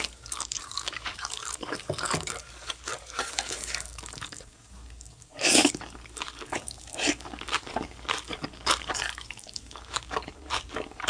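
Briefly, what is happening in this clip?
Close-up crunching and chewing of spicy cold mixed noodles with young radish kimchi.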